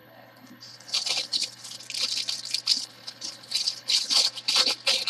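Clear plastic bags of diamond painting drills crinkling and rustling as they are handled, the small resin drills shifting inside; irregular crisp crackles start about a second in.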